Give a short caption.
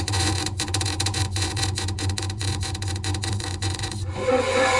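MIG welder plug welding steel fuel tank strap extensions.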